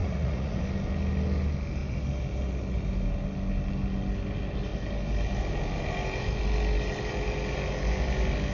Rue Branville, Caen, France - On the Roof
Workers on a roof in a little street. Recorded from 2nd floor with H4…
20 September, 16:10